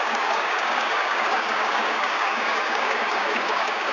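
Large baseball stadium crowd clapping and cheering, a steady dense wash of applause with no breaks.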